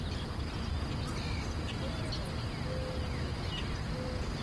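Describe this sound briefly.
Outdoor ambience at the water's edge: birds chirping and insects calling, with a few short whistled notes and a steady low rumble underneath.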